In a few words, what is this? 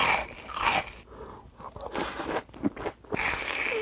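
eating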